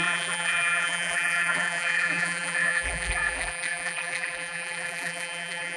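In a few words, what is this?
model train horn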